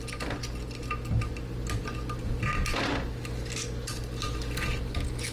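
Steel hand tools clicking and scraping against a transmission valve body and its metal tray while a pick is worked into a bore to push the 2-3 shift valve train out. There is a louder scrape about two and a half seconds in and another near the end.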